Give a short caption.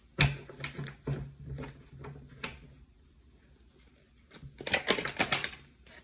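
Tarot cards being handled and set down on a table: scattered taps and knocks.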